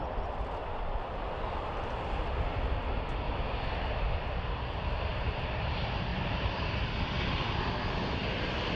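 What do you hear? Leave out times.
Boeing C-17A Globemaster III's four Pratt & Whitney F117 turbofan engines on final approach and passing close by.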